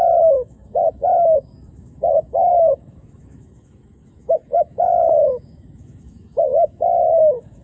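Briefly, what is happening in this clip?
Spotted dove cooing.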